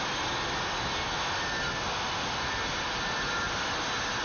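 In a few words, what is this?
circular saw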